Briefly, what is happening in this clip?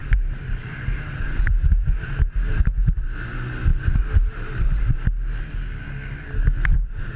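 Honda TRX90 mini quad's single-cylinder four-stroke engine running under racing load, its pitch rising and falling as the throttle opens and closes, heard from a helmet-mounted camera with wind noise.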